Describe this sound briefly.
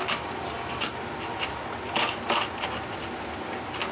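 Scattered clinks and knocks of a pot and utensils against a metal mesh strainer as boiled vermicelli is drained and shaken, over a steady background noise.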